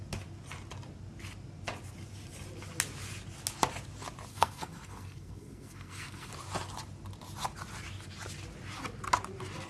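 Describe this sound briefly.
Hands handling a CD slipcase and photo book: plastic and paper rustling and sliding, with scattered light clicks and taps.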